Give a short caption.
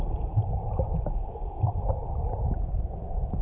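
Muffled underwater sloshing and rumbling of lake water, picked up by a camera in a waterproof housing held below the surface, with scattered small clicks and knocks throughout.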